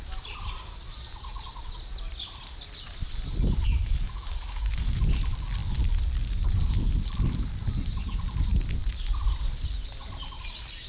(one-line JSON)
{"title": "嘉義公園槌球場, Chiayi City - in the Park", "date": "2017-04-18 11:04:00", "description": "in the Park, birds sound", "latitude": "23.48", "longitude": "120.47", "altitude": "58", "timezone": "Asia/Taipei"}